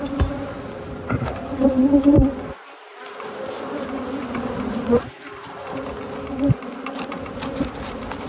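A disturbed colony of honey bees buzzing as a steady swarm hum around its exposed nest cavity. A few sharp knocks come through, the loudest nearly two and a half seconds in.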